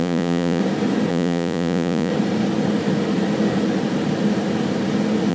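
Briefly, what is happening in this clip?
Cockpit noise of a Cessna Citation Excel twin-turbofan business jet on final approach: its engines and the airflow make an even drone, with a few steady hums and no change in power.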